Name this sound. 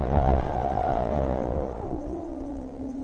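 wind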